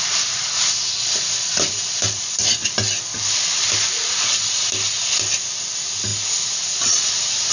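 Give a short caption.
A spatula stirring and scraping a mash of fried banana flower, boiled potato and peas around a hot metal wok, with frequent clicks of the spatula against the pan over a steady sizzle of frying oil.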